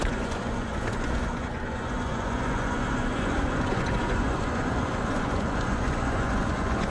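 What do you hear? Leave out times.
Sur-ron electric dirt bike being ridden, its faint motor whine wavering in pitch under a steady rushing wind noise.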